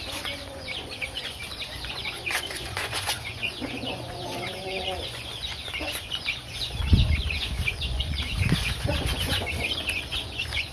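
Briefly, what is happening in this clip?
A flock of young chickens peeping continuously while they peck at feed, with a few lower clucking calls in between.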